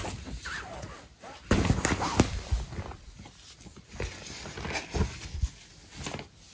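Cats play-fighting and moving about on a rug and floor cushion: soft thumps and rustling of bodies and paws, loudest in a cluster of thuds about two seconds in, with a few lighter thumps later.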